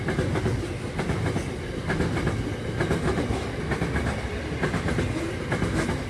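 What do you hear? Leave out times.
Covered hopper wagons of a freight train rolling past close by at speed, a steady rumble with the wheels clattering on the rails.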